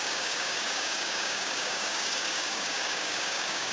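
Heavy rain falling steadily on the yard: a dense, even hiss with no let-up.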